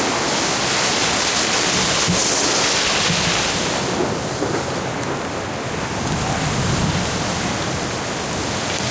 several people passed by me on skis and snowboards 14 march 2023